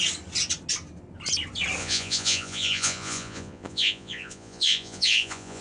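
Caged pet parrots chirping and squawking in many short, quick calls, with a couple of light clicks.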